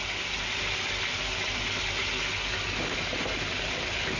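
Chicken pieces sizzling steadily in hot oil in a frying pan, the sizzle of water still cooking out of the meat. A few light knocks about three seconds in.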